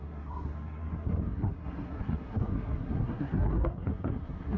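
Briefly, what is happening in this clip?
A car engine and road noise heard from inside a moving car at highway speed.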